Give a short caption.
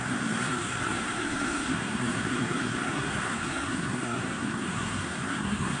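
Small Kubota tractor's diesel engine running steadily while it pulls a harrow through a rice paddy, its note drifting slightly in pitch.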